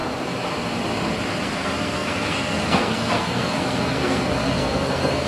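Steady drone of a longliner's machinery on the enclosed work deck, with a few sharp knocks: one just after the start and two about two and a half seconds in.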